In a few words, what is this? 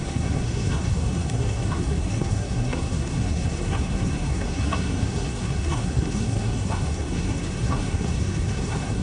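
clock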